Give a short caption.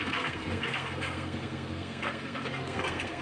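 JCB backhoe loader's diesel engine running steadily while its loader bucket pushes into a brick wall, with repeated cracks and clatters of brickwork breaking and bricks falling onto the rubble.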